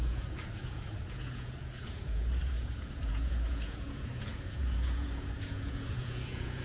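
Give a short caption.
Street traffic: vehicle engines running.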